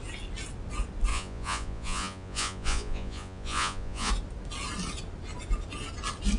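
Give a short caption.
Smoke sponge, a natural-rubber dry-cleaning sponge, scrubbed quickly back and forth over a dirty cork strip.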